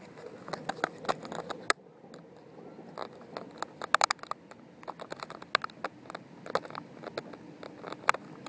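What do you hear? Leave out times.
Border Terrier chewing a crumpled plastic water bottle: irregular crackling and crinkling of the plastic under its teeth.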